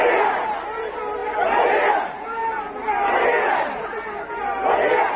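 A large crowd chanting a protest slogan against the police in unison, one shouted phrase about every one and a half seconds.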